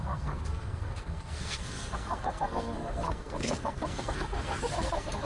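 Chickens clucking, a run of short, faint clucks that starts about halfway through.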